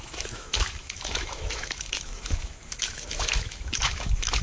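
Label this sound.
fish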